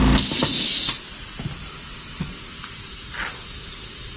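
Air compressor running as it pressurises copper supply lines for a leak test, shutting off about half a second in, followed by a short loud burst of air hiss. A faint steady hiss continues afterwards.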